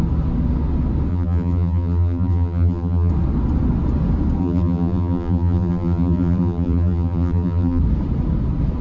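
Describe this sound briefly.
Steady low rumble of tyre and engine noise heard inside a car cruising at motorway speed, with a thin steady tone running through it.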